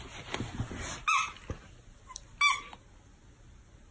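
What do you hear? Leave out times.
A squeaky toy squeezed in short, high squeaks.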